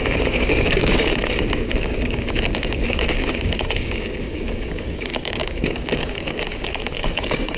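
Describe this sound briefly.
Mountain bike rolling down a rough trail: a steady low rumble with clattering and sharp clicks and knocks from the bike.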